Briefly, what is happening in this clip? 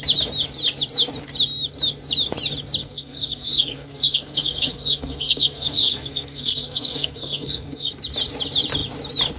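A brood of young, partly feathered chicks cheeping without pause.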